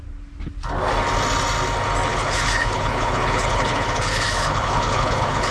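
A small horizontal metal-cutting bandsaw switches on about a second in and then runs steadily with a constant whine, cutting a clamped metal bar to length.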